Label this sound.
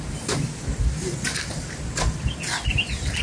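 digging tools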